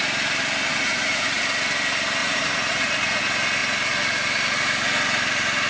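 John Deere riding lawn tractor's small engine running steadily under load as it tows a second, unpowered garden tractor on a strap.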